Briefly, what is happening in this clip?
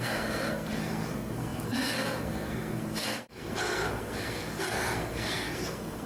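A woman breathing hard.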